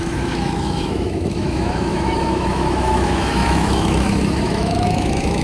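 Small go-kart engines running as the karts circle a track, the engine pitch rising and falling. The sound grows a little louder partway through.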